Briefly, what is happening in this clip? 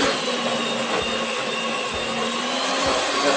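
Electric stand mixer running steadily, beating a cookie dough of butter, icing sugar, egg and flour.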